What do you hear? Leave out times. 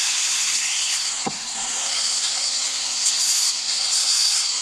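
Small high-speed electric power tool working wood, its motor whine dipping in pitch now and then as it is pressed into the work.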